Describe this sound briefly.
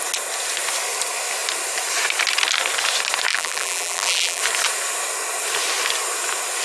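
Beef, tomatoes and onion sizzling loudly in a frying pan on a gas-canister camping stove.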